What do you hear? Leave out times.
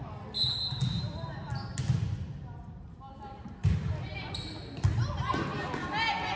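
Volleyball being played in a gymnasium: repeated sharp ball hits and thuds echo through the hall, with players and spectators shouting in bursts.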